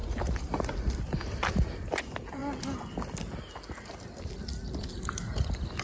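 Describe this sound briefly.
Footsteps on a tarmac path, heard as scattered light taps, with a low wind rumble on the microphone.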